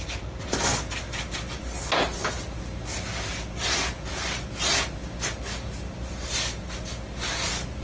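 A paintbrush scrubbing a thin burnt umber glaze onto a textured board, in a series of short scratchy strokes. One sharp tap about one and a half seconds in.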